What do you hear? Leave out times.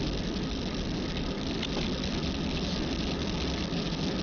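Steady, loud wind noise buffeting the microphone of an action camera mounted on a road bicycle ridden at race speed, mixed with the bike's tyre and road noise.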